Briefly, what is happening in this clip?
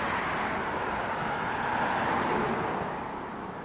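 Road traffic on a multi-lane street, cars driving past close by, the sound swelling and fading as each one goes by.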